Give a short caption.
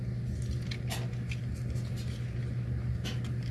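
Plastic parts and ratcheting joints of a Transformers Studio Series Blackout action figure clicking now and then as its limbs and panels are bent and repositioned by hand. A steady low hum runs underneath.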